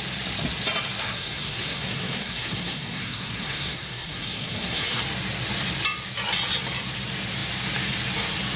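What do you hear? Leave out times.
Food sizzling in a pan on a gas stove while a utensil stirs and scrapes it, over a steady low hum.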